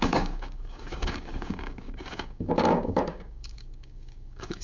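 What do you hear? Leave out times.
Scissors cutting through packing tape on a cardboard box, with tape ripping and cardboard flaps rustling as the box is opened: irregular snips and scrapes, with a few louder rips.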